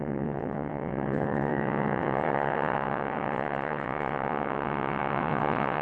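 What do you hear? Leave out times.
Jet airliner's turbofan engines during a landing on a snowy runway, a steady roar with crackle.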